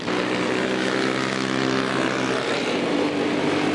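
Racing kart engines running at speed in a race, a steady buzzing drone whose note shifts slightly near the end.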